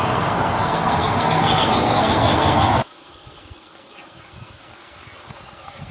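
Steady outdoor rushing noise with a low hum under it and a small bird twittering quickly over the top. It all cuts off abruptly about halfway through, leaving near quiet with a few faint soft knocks.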